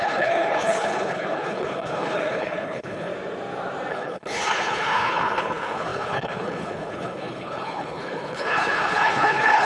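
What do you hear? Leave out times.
Raised, high-pitched voices call out in four stretches, echoing in a large hall, over a steady murmur.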